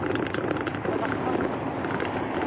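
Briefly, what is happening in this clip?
Loud, steady wind buffeting on the microphone of a bicycle-mounted camera, with many quick clicks and rattles as the bike rolls over rough, cracked asphalt.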